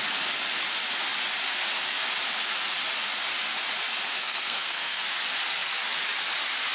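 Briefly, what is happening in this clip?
Atlas Copco ZR 400 oil-free screw air compressor running on a test run: a loud, steady rushing hiss of air and machinery that does not change.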